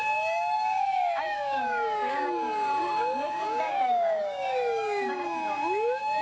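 Sirens of several Japanese fire engines wailing together as the trucks drive past one after another. The overlapping wails rise to a long held tone and fall away again, cycling every few seconds.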